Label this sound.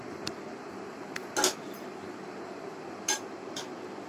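skimmer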